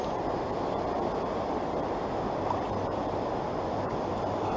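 Steady, even rush of a river's flowing current, dull and low with little high sound.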